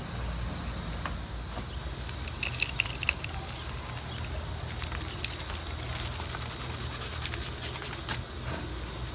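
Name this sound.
chicken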